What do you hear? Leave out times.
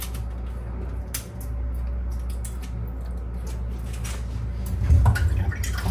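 Scattered light clicks and taps, like small objects being handled, over a steady low hum.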